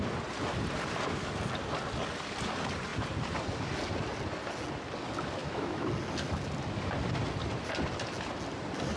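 Sailing yacht under sail in a fresh breeze: wind buffeting the microphone over the rush of water along the hull, with short sharp splashes now and then.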